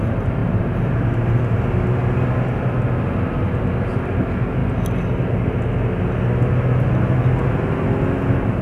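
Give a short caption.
Car engine and road noise from inside a moving car.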